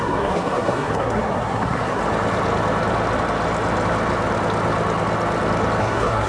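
Fishing boat's engine running steadily at low revs: an even low hum that grows a little stronger about half a second in.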